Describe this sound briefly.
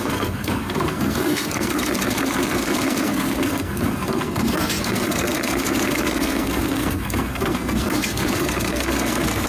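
Automatic flat cable cut-strip-crimp machine running, its cutting and crimping mechanism clattering with repeated sharp clacks over a steady hum.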